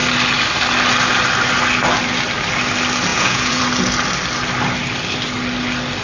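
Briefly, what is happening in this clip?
Potato slices sizzling in hot oil in a nonstick frying pan as a spatula stirs them and the spices in, with a faint steady hum underneath.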